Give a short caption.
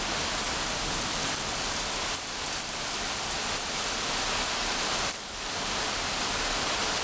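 Heavy rain falling steadily on pavement during a thunderstorm.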